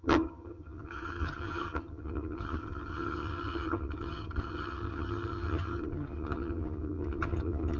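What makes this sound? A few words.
bicycle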